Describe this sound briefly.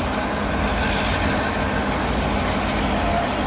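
Diesel locomotives of an approaching train, their engines making a steady low drone.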